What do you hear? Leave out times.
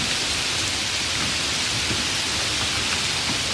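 Light rain falling steadily: an even hiss, with an occasional faint tick of a single drop.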